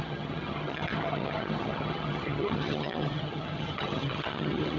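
Plates and cutlery clinking a few times, in two pairs about three seconds apart, over background chatter of diners.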